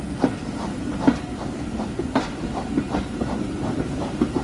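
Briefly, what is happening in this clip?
Passenger coach of a steam-hauled train running along jointed track, a steady rumble with the wheels clicking over the rail joints, heard from a carriage window.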